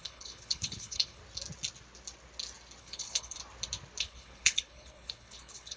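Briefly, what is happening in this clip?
Rain shower: close raindrops tapping in quick, irregular clicks, some louder than others, over a low steady rumble.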